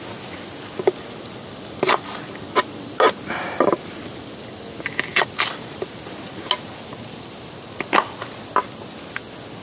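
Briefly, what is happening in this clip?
Morakniv knife slicing mini sweet peppers on a wooden cutting board: about fifteen sharp, irregular knocks of the blade striking the board.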